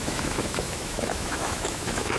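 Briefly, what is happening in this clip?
Close-miked chewing and biting of cali fries (fries topped with carne asada, green sauce, cheese and salsa), with scattered small clicks and soft crunches.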